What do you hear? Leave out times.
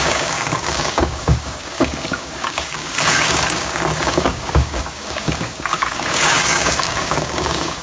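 A large yellow foam sponge being squeezed and released in soapy water, over and over.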